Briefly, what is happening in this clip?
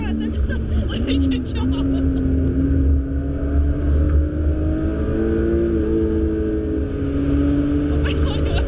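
Car engine heard from inside the cabin during hard track driving, its pitch climbing and falling back several times as the driver works through the gears and corners, over a steady low road rumble.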